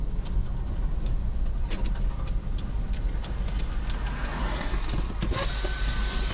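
Car cabin noise as heard by a dashcam: steady engine and tyre rumble on the road, with a few light clicks. About two-thirds of the way in, hissy noise picks up and a faint steady whine begins.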